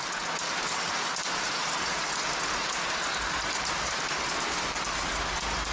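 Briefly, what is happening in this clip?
Steady rain falling on hard ground: an even hiss with many separate drops ticking through it.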